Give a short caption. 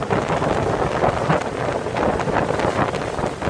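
Wind buffeting the microphone aboard a small motorboat under way at sea, over the boat's steady running noise, with gusts coming and going.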